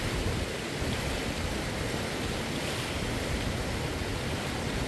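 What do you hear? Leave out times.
Steady rushing of a fast-flowing river.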